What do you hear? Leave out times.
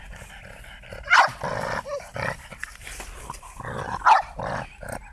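Dog barking and growling.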